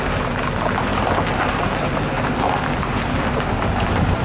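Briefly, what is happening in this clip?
Low steady drone of distant CSX diesel locomotives approaching, growing slightly louder, under wind buffeting and crackling on the microphone.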